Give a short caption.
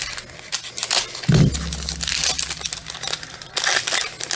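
Foil trading-card pack wrapper being torn open and crinkled by hand.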